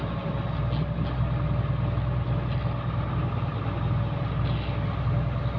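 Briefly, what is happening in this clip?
Truck engine running steadily as heard inside the cab while driving: a continuous low rumble with a steady whine above it and a few light clicks and rattles scattered through.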